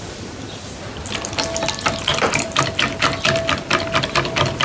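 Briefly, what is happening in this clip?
Coated wire whisk beating yogurt in a glass bowl.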